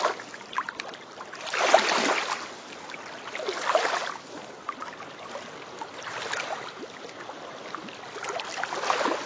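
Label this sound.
waves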